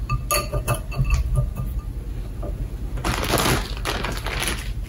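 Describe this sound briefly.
A chopstick working bonsai soil into a ceramic pot around a root ball.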